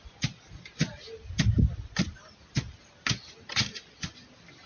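Wooden pole tamping sawdust down into a metal sawdust stove, dull short thuds about twice a second as the fuel is packed hard around the bottle that forms the air channel.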